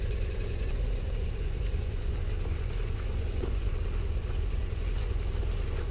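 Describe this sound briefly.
Adventure motorcycle engine running on the move, over a heavy low rumble.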